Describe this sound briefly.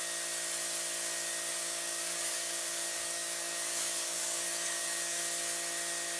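Pressure washer jet spraying onto concrete, cutting away dirt and grime: a steady hiss of high-pressure water with a constant hum from the machine underneath.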